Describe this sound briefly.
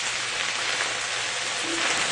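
Chopped cabbage and chicken sizzling steadily in hot oil in a deep skillet as they are tossed with a wooden spoon.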